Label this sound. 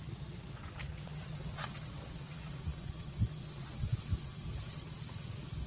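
insects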